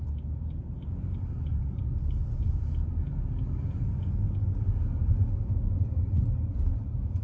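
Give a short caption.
Steady low rumble of a car driving slowly along city streets: road and engine noise.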